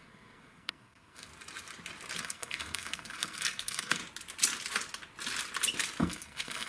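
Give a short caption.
Unboxing sounds: a cardboard box handled and opened, and plastic film crinkling and rustling.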